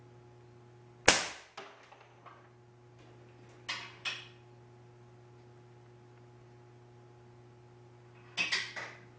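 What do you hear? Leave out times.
Homemade .177 smooth-bore air gun.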